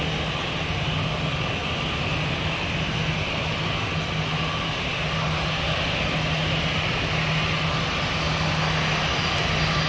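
Jet airliner engines running steadily: an even rush of noise with a low, steady hum underneath.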